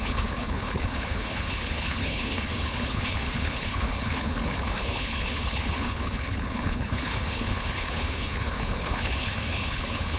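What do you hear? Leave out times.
Freefall wind rushing past the camera's microphone, a loud, steady, unbroken noise from a skydiver falling at terminal speed.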